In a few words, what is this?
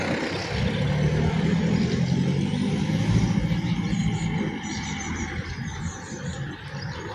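vehicle engine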